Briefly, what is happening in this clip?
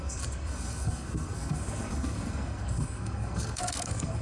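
Rock pigeon pecking at seeds on a wooden table beside a ceramic peanut dish: sharp, irregular beak taps and clicks.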